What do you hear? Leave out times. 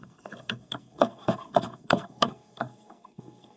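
Kitchen knife chopping tomatoes on a wooden cutting board.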